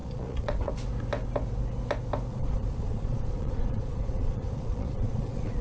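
A few light clicks in the first couple of seconds as the bench power supply's current control is turned up, over a steady low hum.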